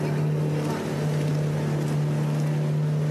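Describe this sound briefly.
Riverboat engine running steadily under way, a low even drone heard from on board.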